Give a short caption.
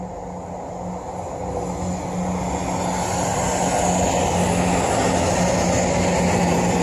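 Diesel multiple-unit passenger train approaching and passing close by.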